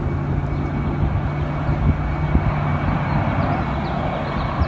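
Jet airliner passing low overhead, a steady engine rumble that slowly grows louder as it approaches.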